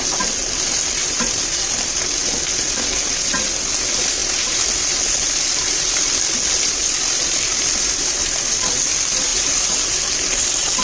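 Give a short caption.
Sliced onions and celery frying in a casserole pot, stirred with a wooden spoon.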